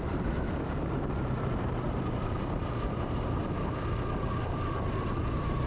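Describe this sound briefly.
Motorbike engine running steadily during a ride.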